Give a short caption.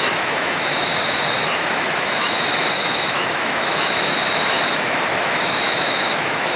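Steady heavy rain, a dense even hiss.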